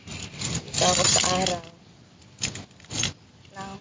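A bunch of keys on a lanyard jangling as it is handled and put on round the neck, loudest about a second in, then two short jingles near the end.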